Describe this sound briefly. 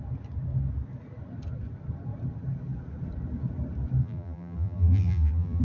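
Car driving at speed: a steady low rumble of road and engine noise, heard from inside the car.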